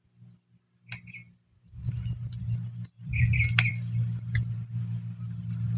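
Rustling and handling of bitter gourd vines and leaves as the fruit is picked by hand, a low rough rumble with a few sharp clicks, the sharpest about three and a half seconds in. Short faint bird chirps come through now and then.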